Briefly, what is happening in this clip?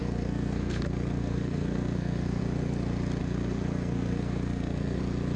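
Troy-Bilt Vortex 2890 three-stage snowblower engine running steadily under load while clearing snow.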